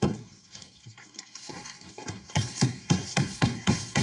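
A run of sharp, evenly spaced knocks, about four a second, starting about halfway through, like something being chopped or struck on wood.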